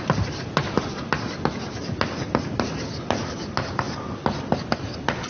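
Chalk writing on a blackboard: a string of sharp, irregular taps, about three a second, as each letter is struck and stroked onto the board.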